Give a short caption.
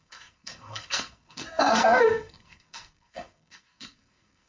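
Two dogs play-fighting on a wooden floor: scattered short clicks and scuffles of paws and claws.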